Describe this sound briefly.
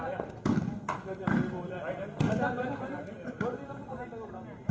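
A volleyball being struck by hand over and over during rallies: many sharp smacks at irregular intervals, some in quick runs, over voices of players and onlookers calling out.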